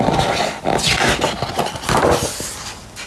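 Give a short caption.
Pages of a photo book being turned by hand.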